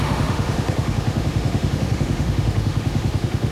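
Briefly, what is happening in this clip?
Road traffic on a rain-wet road: cars and a bus passing, their tyres hissing on the wet asphalt, over a steady low rumble.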